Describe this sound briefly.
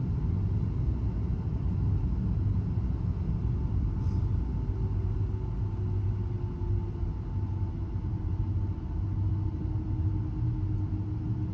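Boeing 757 cabin noise heard from a passenger seat: a steady low rumble from the jet engines and airflow.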